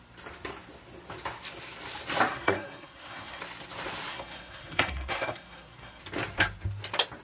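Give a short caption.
Irregular knocks, clicks and rustling of things being handled as a person moves about a small room.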